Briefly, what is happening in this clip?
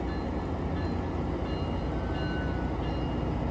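GO Transit MP40PH-3C diesel locomotive rumbling steadily as it hauls bilevel coaches slowly through a level crossing, with wheels rolling and squealing faintly on the rails. A crossing warning bell rings evenly behind it.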